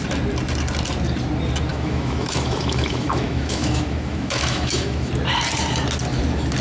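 Eating at the table: broth slurped from a bowl of noodle soup, with scattered sharp clicks of metal chopsticks against the bowl, over a low steady hum.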